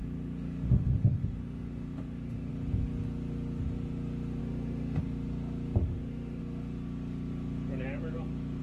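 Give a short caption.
Flat fieldstones knocked and scraped as they are set down and shifted on a wooden subfloor: about a dozen sharp knocks.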